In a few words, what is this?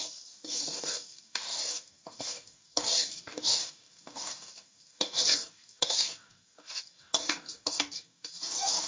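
stirring pot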